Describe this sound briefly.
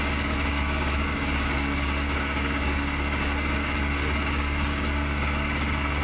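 Gyrocopter engine idling steadily on the ground, an even, unchanging drone.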